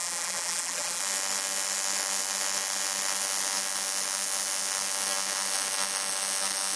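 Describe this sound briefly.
AC TIG welding arc from an R-Tech TIG 261 AC/DC welder at about 160 amps, laying filler on 5 mm aluminium.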